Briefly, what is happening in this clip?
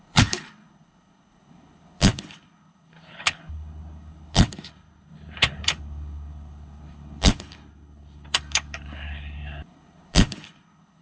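Air rifle shots in .22 calibre, the Umarex Gauntlet pre-charged pneumatic among them.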